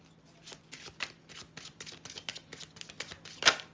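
Deck of tarot cards being shuffled by hand: a quick run of card snaps and flicks beginning under a second in, with one sharper, louder snap just before the end.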